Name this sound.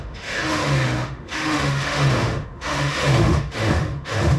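cat pawing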